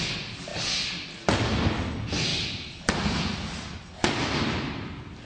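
Boxing gloves striking focus mitts: four sharp smacks, a little over a second apart.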